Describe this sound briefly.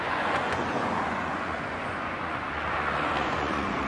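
Road traffic on a city street.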